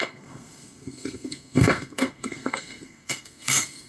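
Hands working an open test-bench PC and its RAM sticks: a handful of sharp clicks and knocks, the loudest about two seconds in and just before the end.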